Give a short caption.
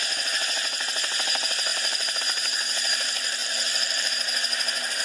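A machine running steadily with a fast rattling buzz and a high, steady whine.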